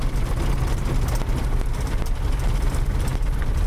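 Car running along the road, heard from inside the cabin: a steady low engine and road rumble.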